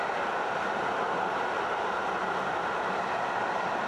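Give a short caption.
Southern Railway Lord Nelson class 4-6-0 No. 850 'Lord Nelson', a four-cylinder steam locomotive, approaching and passing close by at speed.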